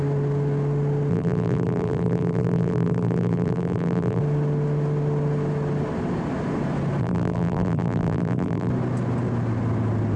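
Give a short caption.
Lotus Elise 111R's 1.8-litre four-cylinder engine at road speed, heard inside the car over tyre and wind noise.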